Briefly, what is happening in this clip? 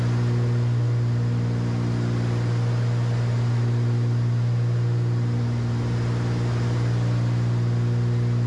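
Cessna 310Q twin piston engines and propellers droning steadily in a cruise climb, heard from the cockpit.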